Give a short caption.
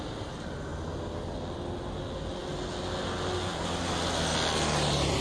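Honda Rebel CMX250 motorcycle approaching and riding past.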